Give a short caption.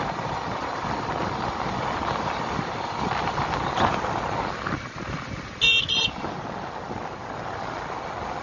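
Steady road and traffic noise heard from a vehicle moving along a road, with several short, sharp, high-pitched bursts.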